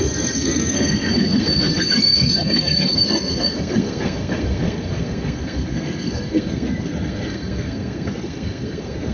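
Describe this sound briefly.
Freight cars of a passing manifest train rolling by with a steady rumble of wheels on rail.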